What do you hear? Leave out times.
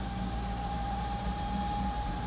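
Cabin noise of a Smart car under way: a steady low engine and road rumble.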